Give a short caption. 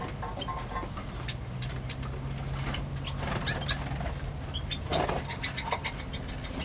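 Small aviary birds (finches and canaries) giving short, high chirps scattered throughout, with wing flutters.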